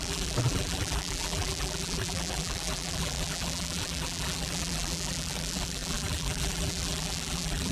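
Steady, even hiss, with a soft knock about half a second in and a faint tick just after a second.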